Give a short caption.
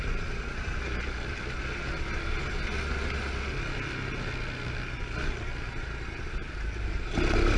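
Small quad ATV engine running steadily while it is ridden.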